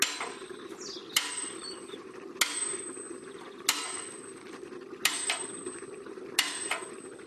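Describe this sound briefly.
Heavy hammer blows on a steel set bar held against the edge of a round steel firebox plate for a Sentinel steam waggon's boiler.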